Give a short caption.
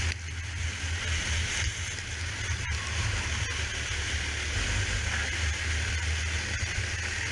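Racing kart engine running hard under load, heard from the driver's seat over a steady hiss.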